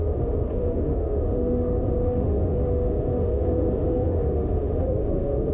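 Wind and road noise from a bicycle ride on a wet road, picked up by a camera on the moving bike. It is a loud, steady rumble with a steady hum over it, and a few faint ticks.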